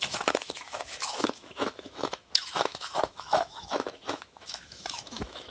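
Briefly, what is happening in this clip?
Shaved ice crunched and chewed in the mouth.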